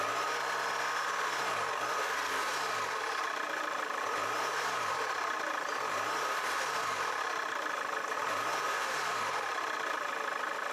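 Holden Captiva's turbo-diesel engine, bonnet open, revved about five times in short blips, each rising and falling in pitch, over a steady high whine: the turbo noises of a revving turbo diesel.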